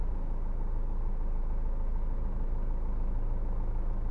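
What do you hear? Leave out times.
A vehicle's engine idling in stopped traffic, heard from inside the cab as a steady low hum.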